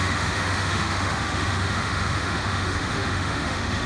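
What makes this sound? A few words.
tractor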